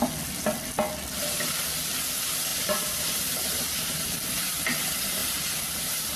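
Ridge gourd peel, onion and green chillies sizzling in oil in a clay pot while being stirred with a wooden spatula, with grated coconut just added. A few scrapes of the spatula in the first second, then the sizzle gets louder and stays steady.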